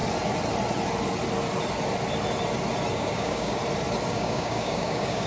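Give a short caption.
Fume extractor blower running at full speed, pretty loud and steady.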